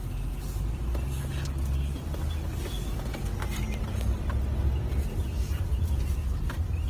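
Low, steady rumble of a car driving, engine and road noise heard from inside the cabin.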